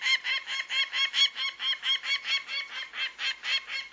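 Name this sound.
falcon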